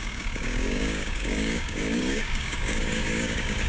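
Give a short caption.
KTM 300 XC-W TPI's fuel-injected two-stroke single-cylinder engine revving up and down as the bike is ridden over a muddy dirt track, with a steady wind rush on the microphone.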